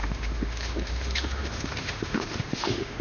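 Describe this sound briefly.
A dog licking and smacking its lips after eating, with scattered short wet clicks of tongue and mouth.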